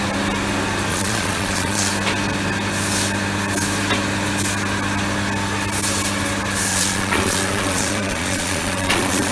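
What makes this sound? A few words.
water pump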